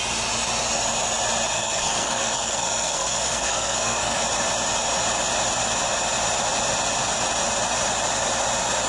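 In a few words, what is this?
heat gun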